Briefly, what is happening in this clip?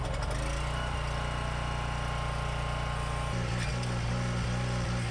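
Small engine powering a log trailer's hydraulic crane.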